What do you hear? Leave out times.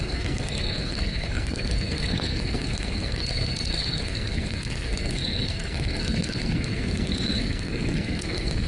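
Wood campfire crackling, with scattered sharp pops.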